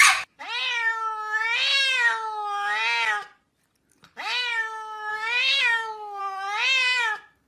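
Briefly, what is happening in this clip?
A grey-and-white domestic cat meowing.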